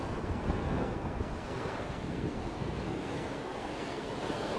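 Ocean surf breaking and washing over the shore rocks, with wind buffeting the microphone: a steady, fairly loud rush of noise.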